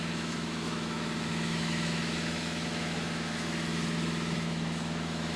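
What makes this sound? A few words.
boat engine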